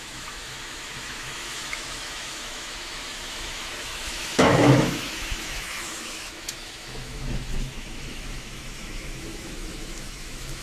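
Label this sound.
griddle sizzle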